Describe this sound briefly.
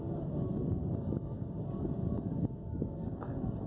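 Electric inflation blower running steadily as it fills an inflatable movie screen, a continuous low rushing noise mixed with wind on the microphone.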